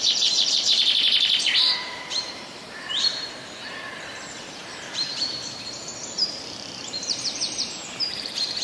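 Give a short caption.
Small songbirds chirping and singing in a busy chorus of short high calls and rapid trills, over steady background noise.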